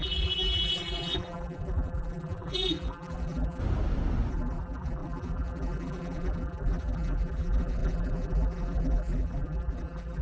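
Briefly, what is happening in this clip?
City street traffic with a steady low rumble.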